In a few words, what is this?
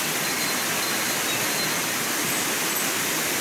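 wind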